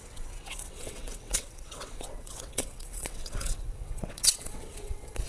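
Close-miked chewing of a soft chocolate swirl cake, with many small mouth clicks, and a fresh bite into the cake near the end.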